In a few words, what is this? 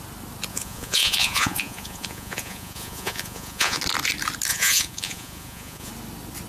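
whisk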